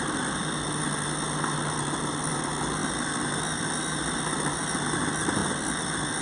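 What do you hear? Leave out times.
Battery-powered food processor's motor running steadily at its highest speed, its multi-chopping blade chopping onions and carrots in the bowl.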